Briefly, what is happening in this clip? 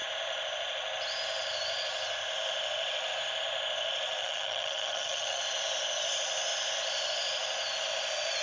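Huina RC excavator's motors whining steadily while its boom, arm and bucket dig into a dirt slope. The whine changes a few times as different movements start and stop.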